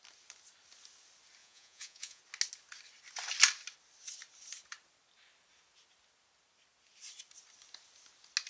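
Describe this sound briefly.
Edison Giocattoli plastic toy ray guns and their plastic holsters being handled: a run of small clicks, knocks and rustles in two spells.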